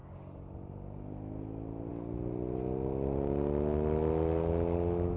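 BMW R nineT's 1170 cc air/oil-cooled boxer twin accelerating hard in one gear, its exhaust note rising steadily in pitch and getting louder for about five seconds, with wind noise building. Near the end the revs drop off suddenly as the throttle is closed.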